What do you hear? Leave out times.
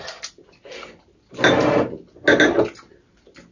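Takeout fried-chicken box being opened and handled: a few small clicks.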